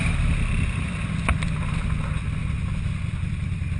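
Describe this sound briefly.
Buell motorcycle's V-twin engine slowing down.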